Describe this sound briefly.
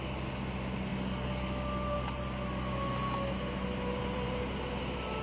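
Steady drone of a light aircraft's engine and propeller in cruise, heard inside the cabin.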